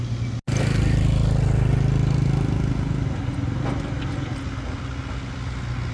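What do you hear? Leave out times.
Heavy diesel engines of a dump truck and a tracked excavator running steadily.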